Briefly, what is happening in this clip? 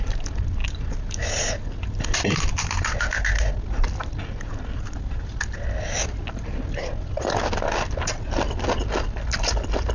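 Close-miked eating of panipuri: crisp puri shells crunching as they are bitten, with chewing between the bites.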